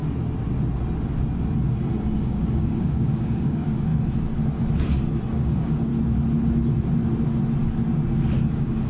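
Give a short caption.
Cabin noise of a moving LiAZ 5292.67 city bus with a YaMZ-53624-40 engine: steady low engine and road rumble, broken by a handful of short sharp rattles or clicks.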